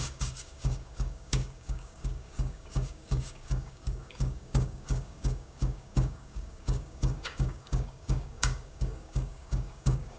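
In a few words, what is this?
carton tapping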